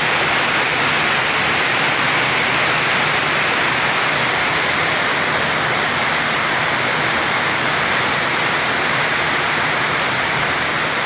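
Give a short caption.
Heavy downpour: an even, steady hiss of pouring rain.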